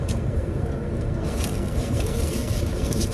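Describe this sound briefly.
Soft chewing and small mouth clicks of a person eating a burrito, over a steady low hum.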